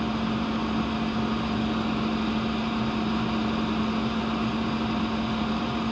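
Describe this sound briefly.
Cincinnati tool and cutter grinder running, wheel spindle and workhead turning the endmill while its cutting flutes are circle ground. A steady motor hum with one strong low tone, unchanging throughout.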